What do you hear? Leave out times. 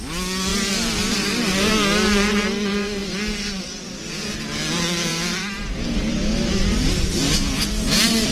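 Several motocross bikes' engines revving hard, their pitch rising and falling over and over as the riders accelerate and shift.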